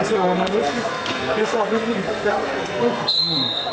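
Voices around a wrestling mat in a busy gymnasium, then a single short, steady, high whistle blast near the end, most likely a referee's whistle.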